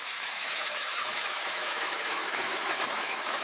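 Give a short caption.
Several hand-cranked ice augers boring into lake ice at once, a steady scraping crunch of the cutting blades shaving ice.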